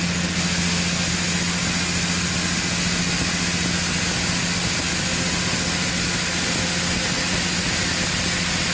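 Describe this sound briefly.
Large vertical band sawmill running and ripping through a thick, dry tamarind log: a steady loud drone of the motor and blade with the hiss of the cut.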